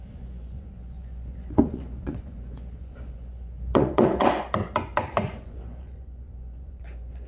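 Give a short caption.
Eggs being cracked and separated by hand over a plastic bowl on a wooden table.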